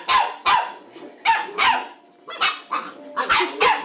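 A puppy barking in a run of short, sharp yaps, two or three a second with brief pauses: play-barking at another puppy through the bars of a wire pen.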